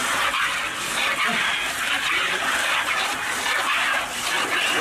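Buffalo being hand-milked: milk squirting in quick strokes into a plastic bucket, about two hissing squirts a second.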